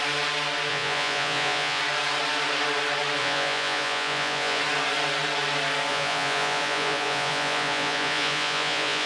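DJI Inspire quadcopter's four electric motors and propellers running as it hovers and manoeuvres: a steady, pitched buzz over a strong hiss of propeller wash.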